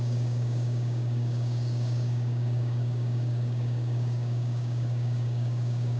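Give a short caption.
A steady low hum that does not change.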